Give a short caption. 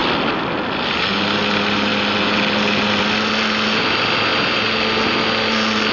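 Brushless electric motor and propeller of a Bixler-type foam RC plane whining steadily under power, recorded by the onboard camera with heavy wind rush.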